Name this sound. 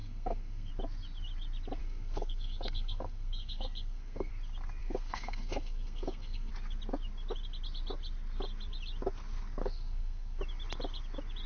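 chicken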